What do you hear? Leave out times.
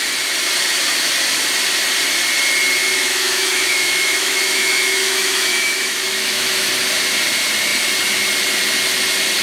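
Tornado ACS vacuum blasting unit running on a blasting cabinet: a loud, steady rush of suction air and abrasive granulate circulating through the closed cabinet, with a faint flickering whistle on top.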